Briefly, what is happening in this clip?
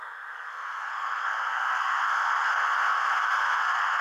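Steady hissing noise from a Märklin H0 model electric locomotive of the E10 class, standing with its lights switching, typical of a sound-equipped model playing its running and blower sound.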